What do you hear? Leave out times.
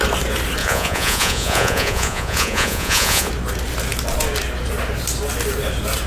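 Cardboard trading-card blaster boxes being torn open, with plastic wrap and foil card packs crinkling as the packs are pulled out and stacked. Scattered short taps and rustles sit over a steady low hum.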